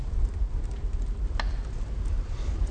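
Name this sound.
room tone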